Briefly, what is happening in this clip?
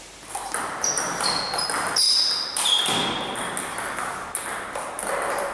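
Table tennis rally: the ball clicking off the bats and the table, with short high squeaks from shoes on the sports-hall floor.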